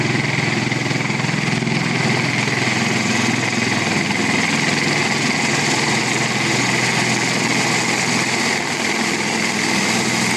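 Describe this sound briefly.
MV-22 Osprey tiltrotor's twin turboshaft engines and proprotors running: a loud, even mechanical noise with a steady high whine on top, holding level throughout.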